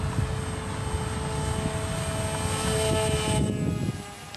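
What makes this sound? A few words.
model airplane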